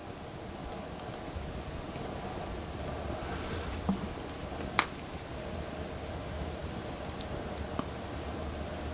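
Small plastic figure parts and metal tweezers being handled: light rustling and a few small clicks, the sharpest about four and a half seconds in, over a steady low room hum.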